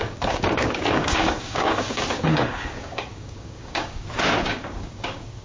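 Knocks and clatter of things being handled and set down on a kitchen counter. One sharper, louder knock comes about four seconds in.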